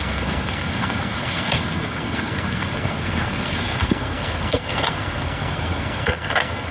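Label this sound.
knocks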